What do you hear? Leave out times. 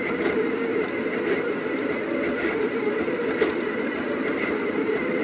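Rostock delta 3D printer's stepper motors running during a print, a steady warbling whine and buzz that wavers as the print head moves.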